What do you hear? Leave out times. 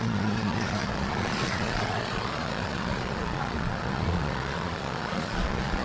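Wind rumbling and buffeting on the microphone.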